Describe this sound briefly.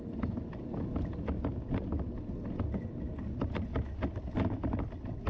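Bicycle running along a rough canal towpath: a steady rumble of tyres and wind on the microphone, with frequent small knocks and rattles as the bike jolts over the surface.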